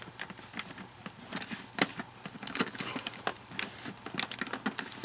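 A cloth towel wiping spray polish off a plastic helmet visor: soft rubbing with an irregular run of small clicks and scratches, several a second, as the cloth drags and the visor flexes.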